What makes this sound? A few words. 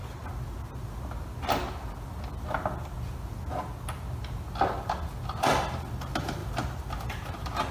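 handling parts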